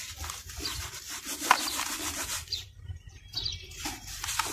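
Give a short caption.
Bare hands crushing dry, dusty charcoal cup-shaped blocks and rubbing the powder between the fingers in a plastic tub.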